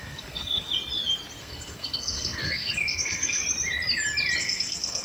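Songbirds singing: a busy mix of quick high chirps and fast repeated trills that grows louder and fuller about halfway through, over a faint low rumble.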